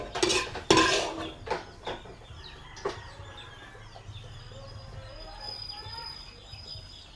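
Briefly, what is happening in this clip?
A metal utensil clinking and scraping against a cooking pan in a run of short strokes as cooked miki-bihon noodles are scooped out onto a tray. A chicken clucks faintly.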